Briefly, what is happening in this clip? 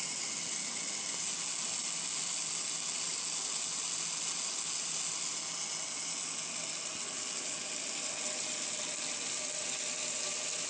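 A hose sprayer blasting water onto a metal gas grill and the concrete under it, a steady hard hiss of spray and splashing.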